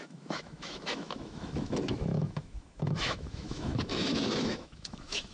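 Handling noise from a clear plastic tackle box on the floor of a small boat: a string of sharp knocks and clicks with scraping as it is opened and rummaged through, the loudest scrape a little past four seconds in.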